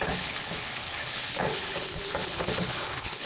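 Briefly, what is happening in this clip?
Chopped onions sizzling as they sauté in a little oil in a frying pan, just beginning to change colour, stirred with a silicone spatula that scrapes and taps against the pan in irregular strokes.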